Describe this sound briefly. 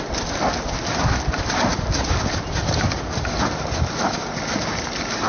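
Hoofbeats of a horse loping on soft arena dirt: a steady run of dull thuds as it circles the barrels.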